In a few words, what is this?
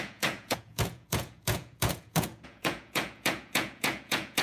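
hammer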